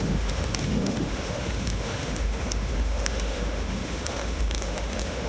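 Bicycle riding over a snow-covered road: steady tyre and road noise with a low rumble and scattered light ticks and crackles. Wind buffets the microphone at the start, then eases.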